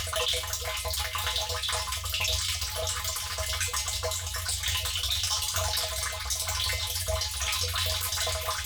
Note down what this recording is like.
water butt filling ... dpa 4060s on pegs to Zoom H5 ... one water butt connected to another ...